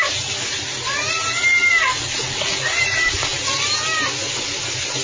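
A kitten meows repeatedly, about five short calls, each rising and then falling in pitch. They are the worried, insistent meows of a cat alarmed at someone lying in the bath.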